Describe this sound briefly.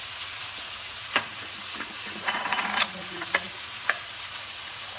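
Chicken pieces frying in a stainless steel pan with a steady sizzle. Sharp clicks and knocks of seasoning jars and bottles being handled break in now and then.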